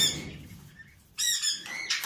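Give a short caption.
Caged parrots, among them a sun conure, squawking: short harsh high calls in quick runs.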